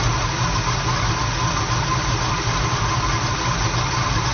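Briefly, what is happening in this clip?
1974 Chevrolet C10's small-block V8 idling steadily.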